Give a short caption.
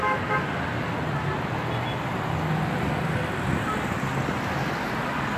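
Busy road traffic at night, a steady wash of cars passing, with short horn toots several times.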